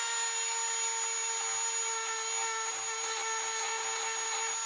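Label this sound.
rotary tool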